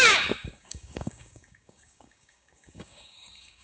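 A young girl's high-pitched voice holding a loud note that slides down in pitch and stops about half a second in, followed by soft scattered clicks of the phone being handled.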